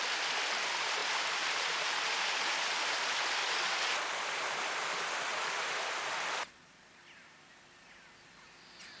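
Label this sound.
stream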